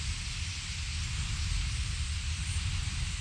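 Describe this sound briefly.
Steady rushing hiss of a huge flock of common starlings wheeling low overhead.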